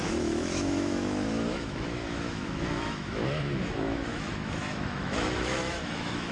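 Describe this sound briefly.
Motocross bike engine revving hard at close range, its pitch climbing and dropping again and again as the throttle is worked through corners and gear changes, heard through a helmet-mounted camera.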